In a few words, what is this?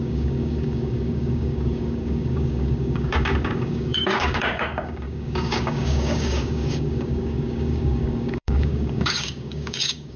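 kitchenware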